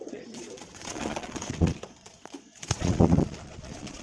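Domestic high-flyer pigeons cooing in their loft, with a longer, louder coo about three seconds in.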